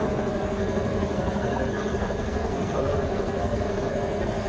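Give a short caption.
A steady mechanical hum, like a motor or engine running, with faint indistinct voices.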